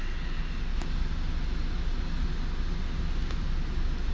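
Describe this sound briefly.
Karosa B741 articulated city bus heard from inside while under way: a steady low hum of its diesel engine and drivetrain with road noise.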